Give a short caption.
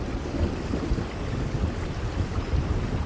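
Steady rain with thunder.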